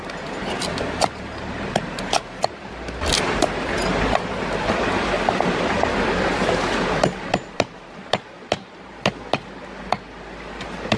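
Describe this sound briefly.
Large knife chopping ginger, garlic and lemongrass on a round wooden chopping board: sharp, irregular strikes.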